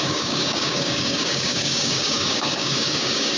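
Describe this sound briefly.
Boneless chicken thigh pieces frying in hot oil in a cast-iron pot: a steady sizzle.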